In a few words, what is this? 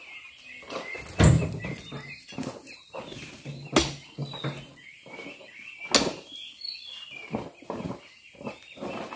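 dump truck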